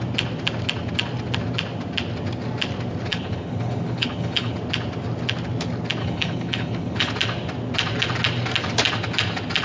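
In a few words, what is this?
typewriter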